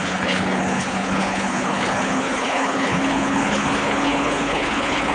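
A steady machine drone, like a motor running, with a low hum that drifts slightly up in pitch. It starts abruptly just after a moment of silence.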